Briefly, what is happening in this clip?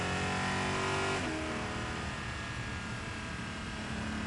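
BMW E92 M3's S65 V8, catless with test pipes, heard through exhaust and intake-plenum microphones under way. The revs climb and fall again and again.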